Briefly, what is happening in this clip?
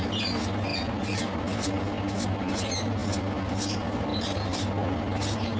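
Black felt-tip marker squeaking and scratching on paper in many short, irregular strokes as an outline is inked, over a steady low hum.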